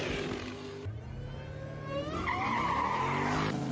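Drag-racing trucks' engines revving hard, with tyre squeal, in short clips cut together; about a third of the way in one engine's pitch climbs as it accelerates.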